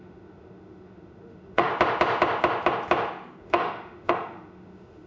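Chef's knife chopping sliced mushrooms on a cutting board. About one and a half seconds in comes a fast run of about nine chops, then two more single chops a little later.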